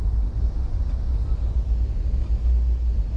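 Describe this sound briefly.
Steady low rumble of a passenger train running at speed, heard from inside the carriage.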